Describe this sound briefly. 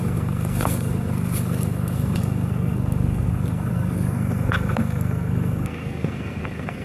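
Land Rover Discovery off-roaders' engines running at low revs while crawling over steep, rough forest ground, with scattered sharp snaps and knocks.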